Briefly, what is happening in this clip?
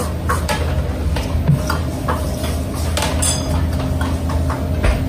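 Scattered knocks and clinks from a stainless-steel mixing bowl as gloved hands roll dough balls through rolled oats and black seeds, over a steady low hum.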